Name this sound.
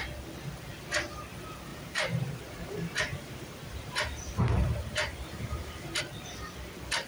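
clock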